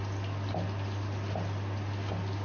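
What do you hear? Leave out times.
A kitchen knife slicing vegetables on a cutting board.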